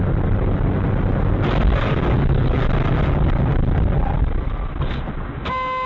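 Road and engine noise inside a moving car, a steady rumbling hiss recorded by a dashcam's built-in microphone. About five and a half seconds in, a steady car horn note starts and holds.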